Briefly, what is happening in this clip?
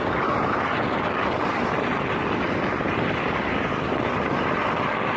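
Steady rushing noise of wind and movement on the microphone of a camera carried by someone running over a snowy track.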